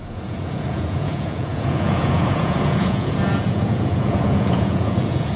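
Heavy truck's engine running, heard from inside the cab: a steady low rumble with road and traffic noise.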